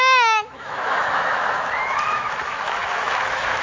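Studio audience applauding steadily, starting about a second in, just after a brief high-pitched exclamation.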